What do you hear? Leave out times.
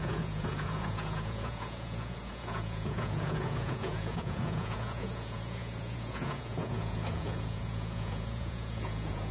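Liebherr R 924 tracked excavator's diesel engine running steadily under working load as it digs in the river, with the rush of fast-flowing water all around.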